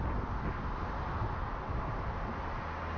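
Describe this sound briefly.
A vehicle being driven: steady engine and road noise, with wind buffeting the microphone.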